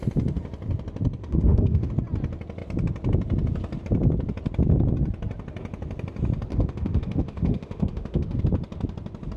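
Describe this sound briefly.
Wind buffeting the phone's microphone in irregular gusts, with a faint steady hum underneath.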